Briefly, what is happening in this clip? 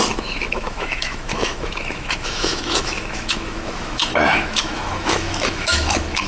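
Close-miked eating of shrimp ramen.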